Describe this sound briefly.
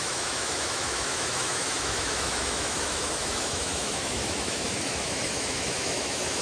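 Steady rushing of a waterfall and its rocky stream, an even hiss that does not change.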